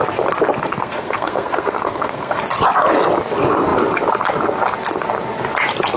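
Close-up eating sounds: wet slurping and smacking as sticky, sauce-coated cola-braised beef tendon is sucked off chopsticks and chewed. A rapid run of small wet clicks, with a longer slurp about two and a half seconds in.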